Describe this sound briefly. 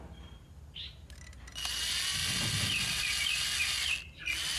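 Birds chirping on and off, with two sharp clicks.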